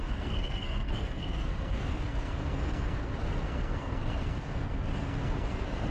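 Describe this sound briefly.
Car driving, heard from a microphone on its roof: steady road and wind noise with faint whining tones that drift slowly up and down.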